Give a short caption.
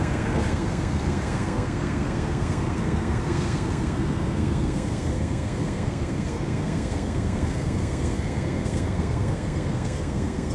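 Thai express passenger train standing at the platform, its diesel engines idling with a steady low rumble.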